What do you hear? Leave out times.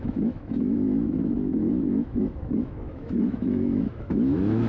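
Off-road dirt bike engine running under load at low speed over rocky singletrack, the revs rising and falling with frequent short throttle cuts.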